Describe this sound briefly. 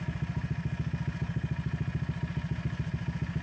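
Honda Vario scooter's single-cylinder four-stroke engine idling steadily through an R9 Misano aftermarket exhaust: a loud, even run of fast exhaust pulses.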